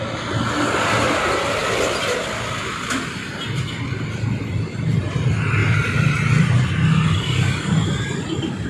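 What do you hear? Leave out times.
Busy road traffic: cars and motorcycles passing close by at low speed, engines running. The sound swells as each vehicle goes past.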